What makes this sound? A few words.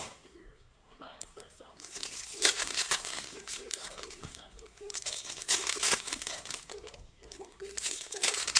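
card pack wrapper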